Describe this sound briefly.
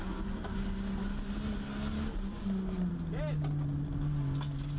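Holden Commodore VL Turbo's turbocharged 3.0-litre straight-six under hard acceleration, heard inside the cabin.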